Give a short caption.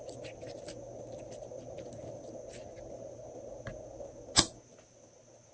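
Glossy slime being squeezed, kneaded and stretched by hand, giving irregular sharp clicks, pops and crackles as air pockets burst.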